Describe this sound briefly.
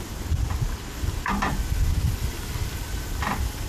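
Meat sizzling in a cast-iron pot over a wood fire while being stirred, with a few sharp scrapes and knocks of the utensil against the pot.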